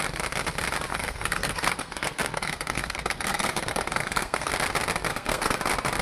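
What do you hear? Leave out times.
Fireworks display: a dense, continuous crackling of many small pops.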